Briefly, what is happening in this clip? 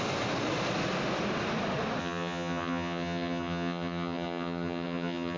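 Jet airliner's turbofan engines passing low overhead.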